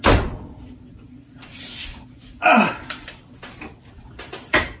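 Samsung gas range oven door being pushed onto its hinges and shut: a sharp clunk, a short sound that falls in pitch about midway, and another clunk near the end.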